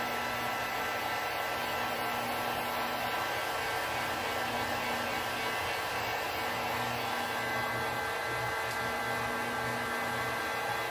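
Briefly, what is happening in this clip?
Electric heat gun running steadily, blowing hot air onto a vinyl seat cover to shrink out the wrinkles: an even rush of air with a steady motor whine.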